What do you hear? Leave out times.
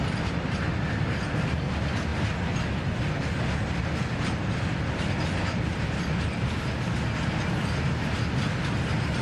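Long freight train of flat wagons loaded with steel rolling past, the wheels clicking over the rail joints in a steady clickety-clack.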